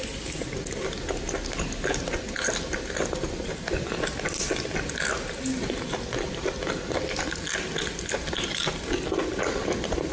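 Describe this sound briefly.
Someone chewing and biting into steamed snake, a steady run of crisp, irregular crunches.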